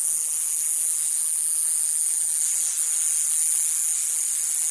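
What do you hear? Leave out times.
Male citrus cicada (Diceroprocta apache) singing: a steady, high-pitched buzz made by its vibrating tymbals, unbroken throughout.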